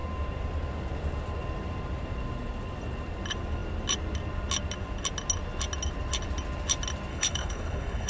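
Metal rod clinking against the gear lever lock pin and housing inside a Mahindra Bolero's gearbox shift tower, as the sunken pin is pressed back into place so the lever can lock. Sharp metallic clinks start about three seconds in and come irregularly, about one or two a second, over a low steady rumble.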